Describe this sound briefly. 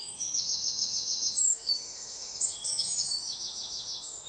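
Birds chirping and singing, many high-pitched phrases of fast, rapid trills coming one after another, over a soft steady background hiss.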